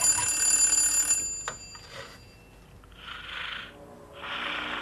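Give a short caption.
A sharp knock.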